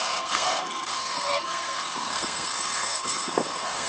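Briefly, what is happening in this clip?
Wood lathe running while a hand-held turning tool cuts a spinning glued-up segmented wood blank: a steady whine under a scraping hiss, with many small ticks as chips come off.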